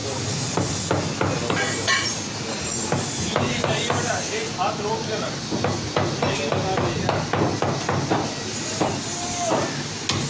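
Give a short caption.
Meat cleaver chopping mutton on a round wooden chopping block.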